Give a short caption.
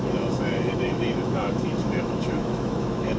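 Steady road and engine noise inside a moving car, with an indistinct voice coming and going over it.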